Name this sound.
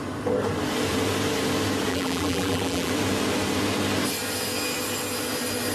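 table saw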